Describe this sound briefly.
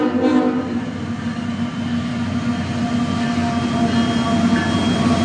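GE ET44AC diesel locomotive leading a double-stack intermodal train as it approaches and passes.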